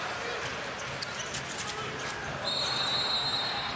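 Handball arena crowd noise with the ball bouncing on the court floor, then a referee's whistle blown and held, starting a little after halfway through.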